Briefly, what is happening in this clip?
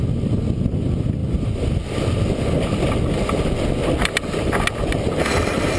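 Steady low rumble of wind buffeting the microphone and water rushing along a T-10 sailboat's hull as it sails upwind through chop.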